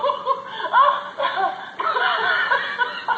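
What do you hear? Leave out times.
Battery-operated laughing plush toy playing its recorded laughter while it wriggles across the floor: rapid runs of high giggling in several fits, broken by brief pauses.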